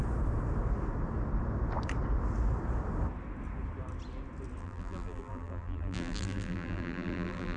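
Steady low rumble of wind buffeting the camera microphone outdoors, with a few short sharp clicks near the start, about one and a half seconds in and around five and a half seconds in.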